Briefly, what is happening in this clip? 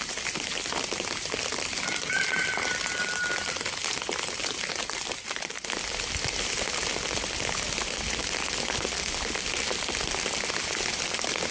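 Steady rain pattering, a dense crackle of many close drops.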